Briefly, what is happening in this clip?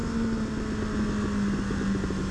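Suzuki Bandit's inline-four engine running under way, its pitch rising and falling with the throttle.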